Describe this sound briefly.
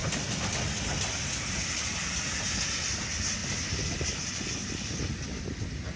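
Steam tank locomotive hauling passenger coaches as it passes close by: exhaust beats and hissing steam.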